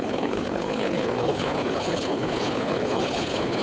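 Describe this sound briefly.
2006 Yamaha YZ450F's single-cylinder four-stroke engine running under way on a dirt trail. Its pitch keeps rising and falling as the throttle is opened and closed.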